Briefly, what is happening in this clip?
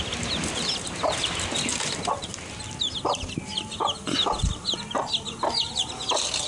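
A hen clucking in short, repeated clucks while her chicks peep continually with many high chirps. A few dull thumps come in between.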